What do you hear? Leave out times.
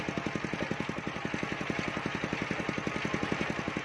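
A large engine-driven circular saw running steadily with a fast, even engine pulse while its blade rips a plank of mindi wood lengthwise.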